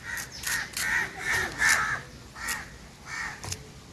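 A bird calling in a quick series of about seven short, repeated calls, with a few sharp clicks among them.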